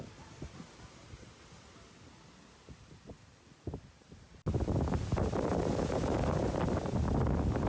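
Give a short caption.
Strong gusty wind in trees buffeting the microphone during a storm.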